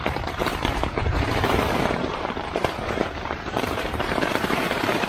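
Rain pattering hard on the rain fly of a Sierra Designs Full Moon 2 tent, heard from inside the tent: a dense, steady crackle of drop hits on the fabric.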